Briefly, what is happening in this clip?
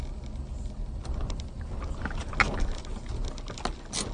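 Car interior while driving over a rough dirt surface.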